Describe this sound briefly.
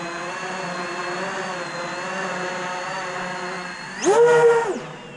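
Motors and propellers of a 12S-powered 800 mm X-Class racing quadcopter humming, the pitch shifting up and down with the throttle.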